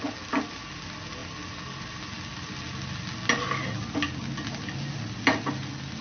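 Snake gourd seeds sizzling in hot oil in a frying pan while a metal slotted spoon scoops them out. Several sharp scrapes and taps of the spoon against the pan sound over the steady sizzle.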